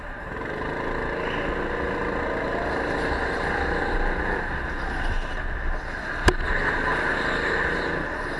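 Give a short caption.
Go-kart engine heard from the driver's seat, its pitch climbing several times as the kart accelerates down the straights and falling back into the corners.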